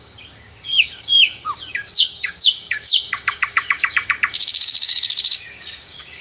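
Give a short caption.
Nightingale singing a run of loud, varied phrases: whistled slurs, clicks, fast rattling trills of repeated notes and buzzy high runs.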